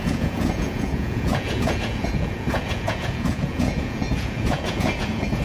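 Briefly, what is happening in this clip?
Tejas Express passenger train approaching and passing at speed.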